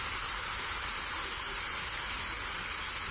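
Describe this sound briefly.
Water jets of a park fountain splashing steadily into the stone basin, making an even, rain-like hiss, with a few brief low bumps.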